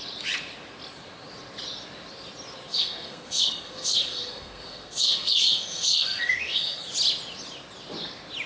Carrer Tramuntana, Bellcaire d'Empordà, Girona, Espagne - Bellcaire d'Empordà, Girona, Espagne
Bellcaire d'Empordà, Girona, Espagne
Ambiance du matin
Prise de sons : JF CAVRO - ZOOM H6